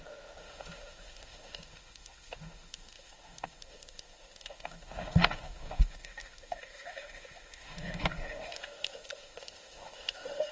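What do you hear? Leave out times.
Muffled underwater water noise picked up by a submerged camera while snorkeling: a steady dull wash.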